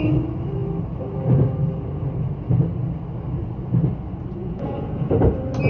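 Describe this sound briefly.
681 series limited express train running, heard from inside its lead car.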